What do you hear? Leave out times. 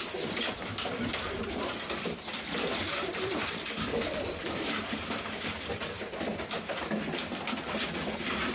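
Serbian Highflyer pigeons cooing.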